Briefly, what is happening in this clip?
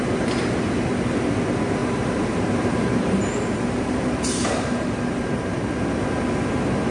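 Cotton blowroom machinery running steadily: a continuous rush of air and machine hum with a steady low tone.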